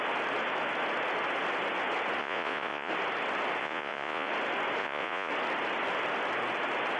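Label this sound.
radio static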